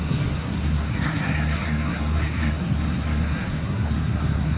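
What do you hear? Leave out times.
Football-pitch ambience: a steady low rumble under scattered distant shouts of players.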